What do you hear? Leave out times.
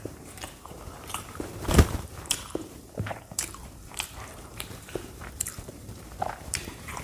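Close-miked eating.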